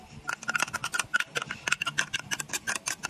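Metal spoon scraping and clicking against the glass bowl of a mini garlic chopper, about five quick clinks a second, as the minced garlic and chilli is scraped out into a dish.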